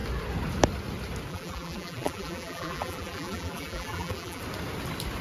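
Rain falling in a steady patter, with a few single drops ticking sharply on nearby surfaces, the loudest about half a second in.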